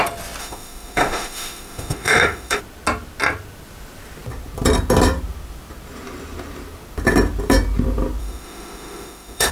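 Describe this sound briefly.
Disassembly of a rusty antique potato peeler with hand tools.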